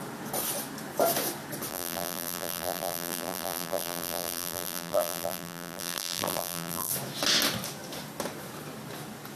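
Drawing tool scratching on paper in short, irregular strokes, with a few louder strokes about six to seven and a half seconds in.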